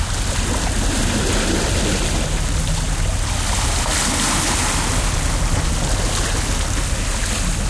Waves med sloshy bell harbour sound low tide Saint John 190924
Light waves, bell and kind of humming from a bouy maybe a mile out, harbour. Stereo spaced EM172s.
bell, waves, harbour